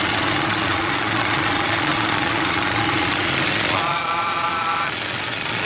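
A small boat's engine running steadily, a constant loud hum. About four seconds in, a steady held tone sounds over it for about a second.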